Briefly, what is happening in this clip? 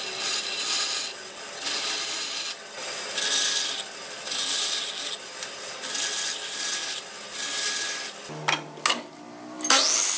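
A band saw cutting small wooden blocks with a steady rasp.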